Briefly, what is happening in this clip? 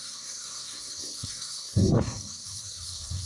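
A steady, high-pitched chorus of insects from the reed bed.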